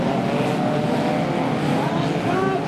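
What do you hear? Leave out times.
Several banger-racing cars' engines running and revving together, their pitches repeatedly rising and falling and overlapping.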